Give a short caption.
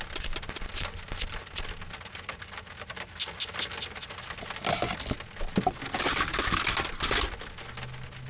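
Hands working at a car's plastic dashboard: a string of light clicks and taps.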